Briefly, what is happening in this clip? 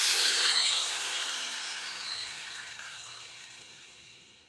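Electric angle grinder with an abrasive disc grinding a wooden block. Its steady whine dips in pitch several times as the disc bites under load.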